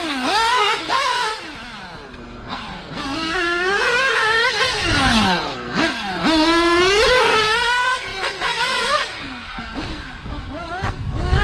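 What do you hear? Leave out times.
Nitro engines of 1/8-scale GT radio-controlled cars racing on a track, revving up in rising whines on the straights and dropping back for the corners, over and over.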